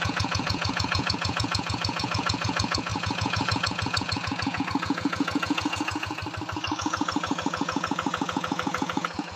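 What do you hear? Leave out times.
Kubota single-cylinder diesel engine on a homemade walking tractor running with a steady, rapid chug.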